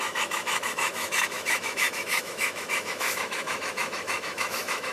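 Golden retriever panting softly in a fast, even rhythm of short breaths.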